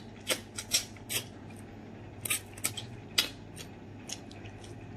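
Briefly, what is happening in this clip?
Close-up mouth sounds of a person eating by hand.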